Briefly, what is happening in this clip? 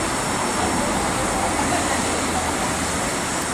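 Steady hiss of a steam locomotive standing in steam, with faint voices in the background.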